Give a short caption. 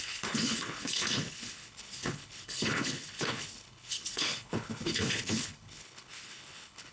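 Workshop handling noise: scattered knocks and clicks as wooden parts are moved and fitted.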